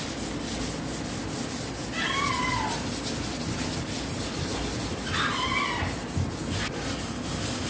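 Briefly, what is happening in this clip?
Kitchen tap running into a stainless steel sink while the basin is scrubbed.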